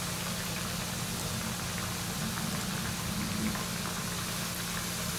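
Hot oil sizzling with small, scattered crackles as flour-coated jackfruit pieces shallow fry in a pan, over a steady low hum.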